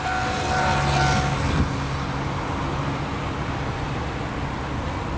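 Level-crossing warning bell ringing with a steady two-tone chime, then cutting off about one and a half seconds in. A low hum and a single knock follow as the barrier arms lift, over road traffic noise.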